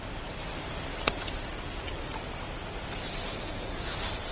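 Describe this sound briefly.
Insects trilling steadily at a high pitch, with several short, louder high buzzes.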